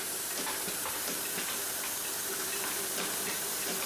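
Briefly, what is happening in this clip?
Radial-lead component cutting machine running.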